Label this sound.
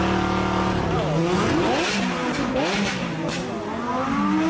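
sports car engine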